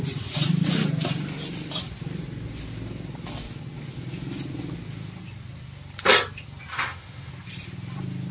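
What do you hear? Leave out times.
Flour-coated ginger, garlic and onion sizzling and crackling in hot oil in a wok, worked with a metal spider strainer.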